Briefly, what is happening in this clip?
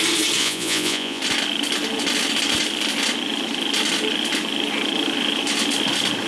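Cast-iron kettle steaming over a fire with crackling clicks.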